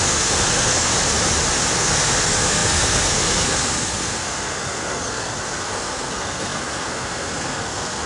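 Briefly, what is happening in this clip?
A swollen river pouring over a rock waterfall: a loud, steady rush of white water that starts suddenly.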